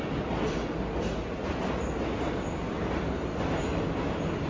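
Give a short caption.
R46 New York City subway cars running past the platform: a steady rumble of steel wheels on rail with faint clacking over the rail joints and a few brief high squeals.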